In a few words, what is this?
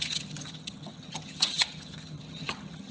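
card pack wrapper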